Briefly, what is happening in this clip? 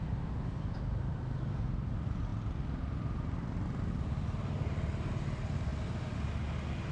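Road traffic passing on a city street, motorbikes and cars, heard as a steady low rumble with no distinct single events.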